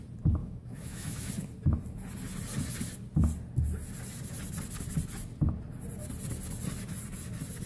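Ink sponge being rubbed over cardstock, a steady scratchy rubbing. Four short dull taps break in about every one to two seconds.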